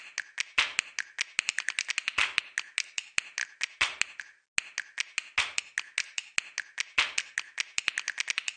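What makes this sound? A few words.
battery connector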